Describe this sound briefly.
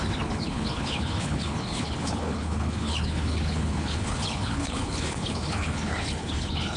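Many small birds chirping in the trees: short, quick calls throughout, with scattered clicks and a steady low hum underneath.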